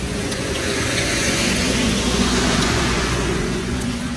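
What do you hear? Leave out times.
A vehicle passing on a wet road.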